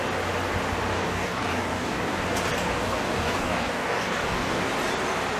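Steady rushing noise with a low hum, and a few faint clicks about two seconds in.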